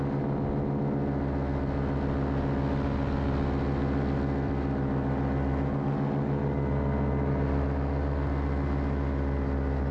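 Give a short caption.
Paramotor engine and propeller running under power.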